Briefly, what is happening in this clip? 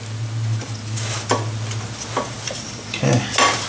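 Scattered light clicks and taps of a fuel rail and its fuel injectors being handled and pressed into their seats, the O-ring seals greased with Vaseline.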